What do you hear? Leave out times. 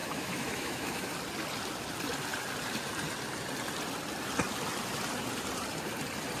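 Shallow stream water pouring over a smooth rock ledge close to the microphone: a steady rush of running water.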